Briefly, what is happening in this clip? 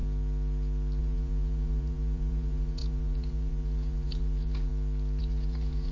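Steady electrical hum, the loudest sound, with faint scattered clicks and smacks of a mouth chewing soft steamed bakpia bun.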